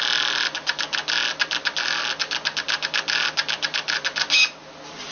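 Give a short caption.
Small thermal receipt printer printing a test page.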